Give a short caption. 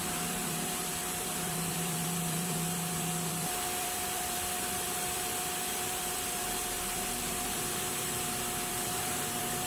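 CNC router machinery running steadily: an even mechanical hiss carrying two constant whining tones.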